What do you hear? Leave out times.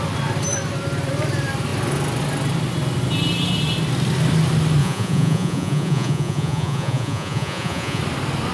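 Motorcycle engine running steadily at low speed in slow, congested street traffic, with the hum of the surrounding vehicles.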